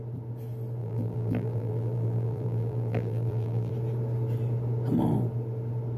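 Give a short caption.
Kitchen knife cutting food on a cutting board: scattered sharp knocks.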